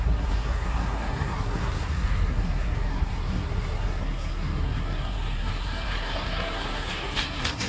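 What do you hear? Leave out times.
Heavy truck engine running as the stripped-down truck chassis is driven, with a deep, steady sound.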